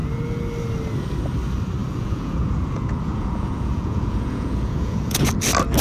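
Steady rush of air over an FPV flying wing as it glides in low to land, then a cluster of sharp knocks and scrapes about five seconds in as it touches down and skids into the grass.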